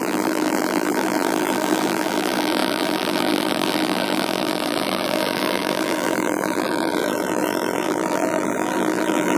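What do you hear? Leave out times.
Shaktiman sugarcane harvester's engine and machinery running steadily while cutting cane, a continuous drone with a steady hum, mixed with the engine of a tractor running alongside.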